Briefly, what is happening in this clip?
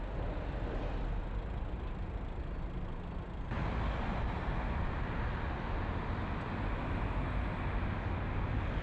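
City street traffic: cars driving through an intersection, a steady wash of road noise.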